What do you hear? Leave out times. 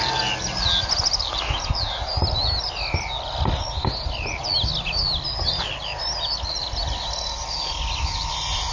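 Small birds chirping and singing, with wind rumbling on the microphone.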